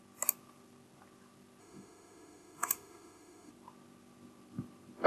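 Three computer mouse clicks, each a quick double tick of press and release, spaced a couple of seconds apart over near silence.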